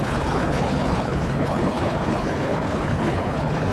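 Steady rushing background noise with a low hum underneath, even throughout and without distinct knocks or cuts.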